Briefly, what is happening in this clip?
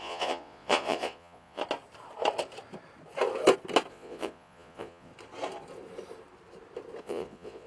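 Thin titanium panels of a flat-packed wood stove being unstrapped, unfolded and fitted together by hand: irregular light metal clinks, clicks and scrapes, with a few sharper knocks.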